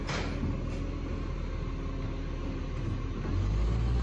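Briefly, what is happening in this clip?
Side-loading garbage truck's engine running as its arm lifts a wheelie bin.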